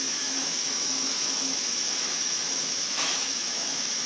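UV coating machine running steadily: a constant high-pitched hiss over a mechanical whir, with a brief whoosh about three seconds in.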